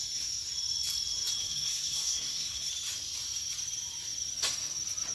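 Many farmed crickets chirping together in their rearing boxes, a continuous high-pitched trill, with a single sharp click about four and a half seconds in.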